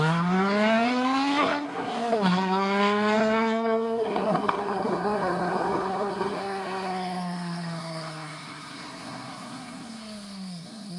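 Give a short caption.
Porsche 991 911 Carrera S flat-six through an AWE SwitchPath exhaust with X51 Powerkit.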